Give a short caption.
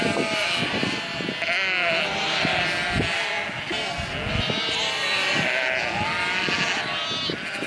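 A large flock of sheep bleating, many calls overlapping without a pause. A few low thumps come through.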